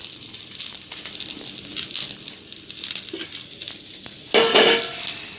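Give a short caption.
Oil sizzling softly under a coconut-stuffed flatbread frying on a dosa griddle over a low flame, with a steady fine crackle.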